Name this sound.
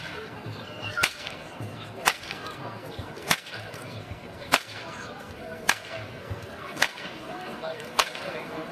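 whip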